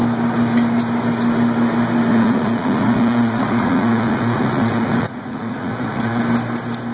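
Steady mechanical hum with a low drone and a wash of noise, easing a little about five and a half seconds in; a few faint clicks.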